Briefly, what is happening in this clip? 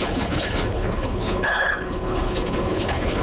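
Inside the driver's cab of a Tatra T4D tram in rain: a steady rumble with a faint constant hum and scattered clicks and knocks.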